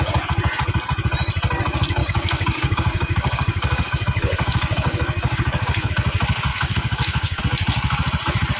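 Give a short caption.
Road traffic, with motorcycles and other motor vehicles passing.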